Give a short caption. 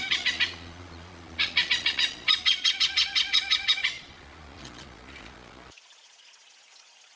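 Bird calls in three parts.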